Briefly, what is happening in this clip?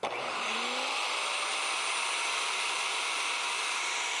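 Garden shredder chewing thick plum tree branch pieces.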